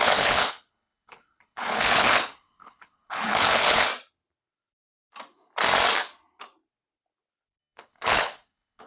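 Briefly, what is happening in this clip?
Quarter-inch cordless impact driver hammering on the crankshaft main-cap bolts, snugging them down before they are torqued.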